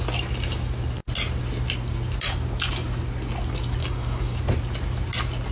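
Close-miked chewing: a few sharp, wet mouth clicks scattered among quieter chewing, over a steady low hum.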